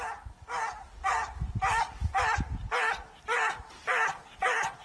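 A small dog barking in a steady run of short yaps, about two a second, growing louder toward the end, as it chases a hare down a snowy road.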